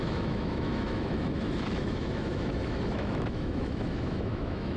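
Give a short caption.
ATV engine running while riding.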